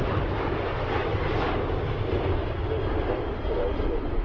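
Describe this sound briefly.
Ryanair Boeing 737's twin jet engines at takeoff thrust as it lifts off and climbs away: a loud, steady roar with deep rumble. The hiss in it slowly fades as the jet moves off.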